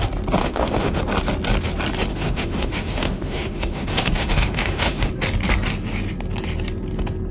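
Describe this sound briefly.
Crisp toasted crust of a grilled cheese sandwich crackling and crunching in rapid, irregular clicks as a pizza cutter is pressed and rolled through it.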